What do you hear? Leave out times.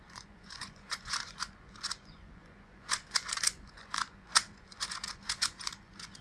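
A 30th Anniversary Rubik's Cube's plastic layers clacking and scraping as they are turned in fast bursts of finger moves, with short pauses between. The cube has only a few drops of Silk lube and still turns stiffly, like an unlubed budget cube.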